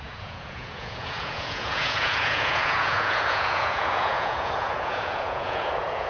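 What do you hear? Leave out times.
Jet engine noise from an Airbus A318-111's CFM56 turbofans as the airliner rolls past close along the runway after touchdown.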